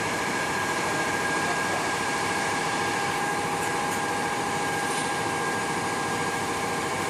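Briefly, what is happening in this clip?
Shrink-wrap tunnel machine running: its fan motors and conveyor give a steady whirring drone with a fixed high whine that does not change.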